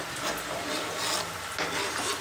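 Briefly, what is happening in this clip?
Chopped tomatoes sizzling in a hot kadai of frying chicken and onions, while a long metal ladle scrapes and stirs against the pan several times.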